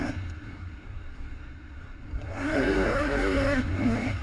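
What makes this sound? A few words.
engine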